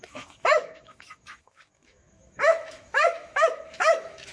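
A dog barking: one bark, a pause of about two seconds, then four quick barks in a row.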